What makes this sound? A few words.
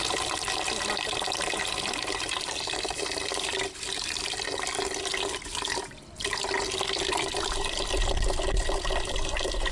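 water tap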